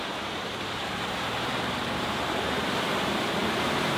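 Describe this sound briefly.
Volvo Penta D3 diesel sterndrive of a Flipper 705 HT running at speed with a low drone, under a steady rush of wake water and wind on the microphone.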